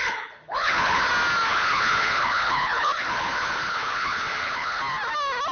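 A woman screaming: a short cry at the start, then from about half a second in one long, loud scream whose pitch slowly falls, lasting about five seconds.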